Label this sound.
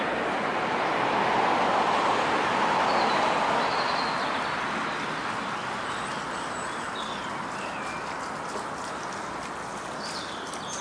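outdoor ambience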